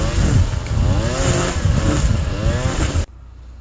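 An engine running, its pitch repeatedly rising and falling over a heavy rumble and hiss; it cuts off abruptly about three seconds in, leaving a faint low hum.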